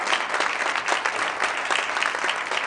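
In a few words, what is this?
applause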